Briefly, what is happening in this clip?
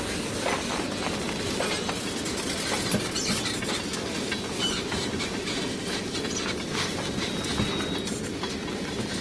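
A freight train of tank cars rolling past: a steady rumble and rattle of steel wheels on rail, with irregular clicks and clanks as wheels cross the rail joints.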